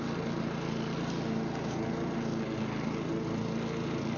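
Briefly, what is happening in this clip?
Honda engine of a Husqvarna rotary lawn mower running steadily at full throttle while cutting grass and mulching leaves, holding an even speed without over-revving.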